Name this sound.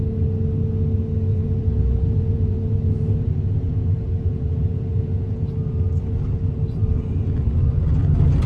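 excavator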